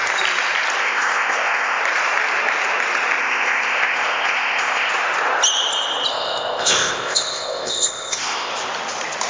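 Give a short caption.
Table tennis ball clicking off bats and the table in irregular strokes over a steady wash of crowd noise in a large sports hall.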